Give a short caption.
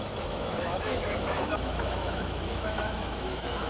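Outdoor street ambience: faint, indistinct voices of people talking in the background over a low steady traffic rumble, with a few short high chirps here and there.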